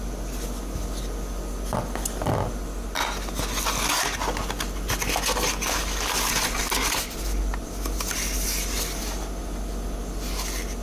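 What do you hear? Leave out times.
Hands rustling and crinkling plastic wrapping and handling cardboard packaging, in irregular bursts with quiet gaps between, with a few sharp clicks among them.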